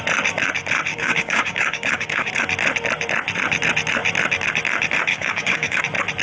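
Pug making a fast, even run of short noisy strokes, about five a second.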